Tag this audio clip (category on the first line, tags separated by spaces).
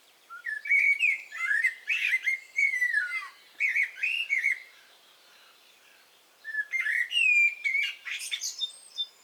Soundscapes > Nature
France Haute-Vienne Birds Blackbird Bird